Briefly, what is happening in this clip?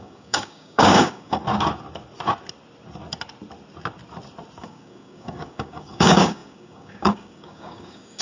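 Scattered small clicks and knocks of a 3D printer's hot-end carriage and its cables being handled, with a few louder sharp snaps.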